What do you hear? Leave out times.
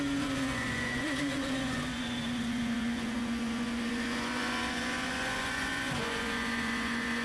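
Engine of a Radical open-cockpit race car at high revs, its pitch climbing under acceleration and sliding down as it slows for corners. Several quick gear changes make the pitch drop abruptly.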